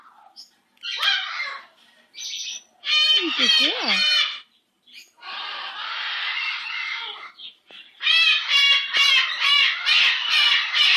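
Sulphur-crested cockatoo calling: scattered harsh squawks and chatter, then a rapid run of loud, repeated squawks from about eight seconds in.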